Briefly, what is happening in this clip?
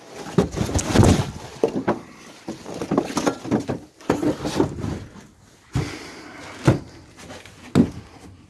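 Footsteps and knocks on old, weak wooden floorboards: irregular thumps and clunks.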